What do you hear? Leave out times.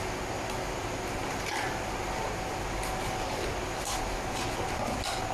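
A few light clicks and taps from a cardboard box being handled and set down.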